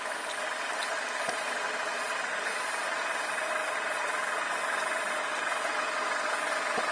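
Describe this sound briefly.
Steady machine-like hum and hiss with a few scattered faint ticks, picked up by a camera underwater.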